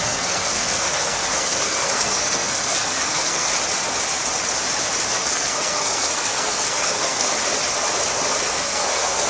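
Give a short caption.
Heavy rain falling steadily on garden foliage and the ground: a dense, even hiss with no let-up.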